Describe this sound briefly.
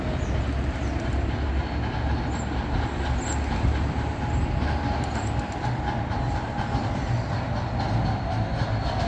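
Electric low-floor tram approaching along street tracks.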